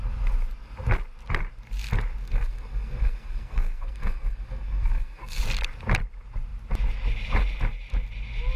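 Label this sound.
boat hull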